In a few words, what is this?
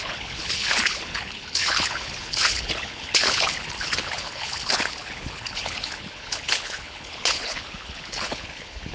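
footsteps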